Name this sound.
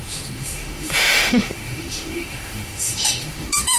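squeaky toy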